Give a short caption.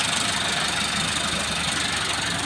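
Massey Ferguson 385 tractor's four-cylinder diesel engine running steadily at low speed as the tractor drives off, growing gradually quieter as it pulls away.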